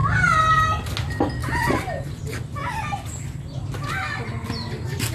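A single drawn-out high call about half a second in, rising and then held, followed by a sharp knock, with quiet voices around.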